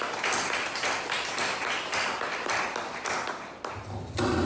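Hand clapping in a steady rhythm, about three claps a second, then a short louder burst near the end.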